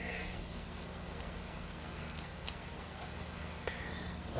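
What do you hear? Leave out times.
Handling noises of a plastic molasses jug and cup being worked over a compost-tea reservoir.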